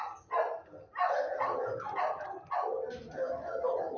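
Shelter dogs barking, a steady run of barks about two or three a second with hardly a pause, fading near the end.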